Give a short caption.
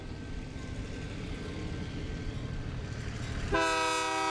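Approaching diesel locomotives, a Union Pacific EMD GP15-1 leading a GMTX EMD GP38-2.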